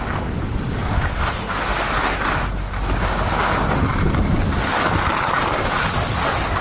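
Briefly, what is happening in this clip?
Wind rushing over the microphone of a camera moving downhill, mixed with the scrape of edges sliding on packed snow, swelling and easing with the turns.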